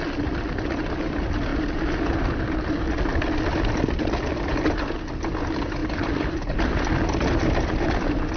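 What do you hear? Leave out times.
Mountain bike being ridden on a dirt singletrack trail.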